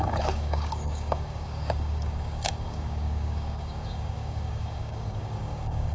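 Outdoor river ambience: a steady low rumble with scattered light clicks and a few faint, high bird chirps.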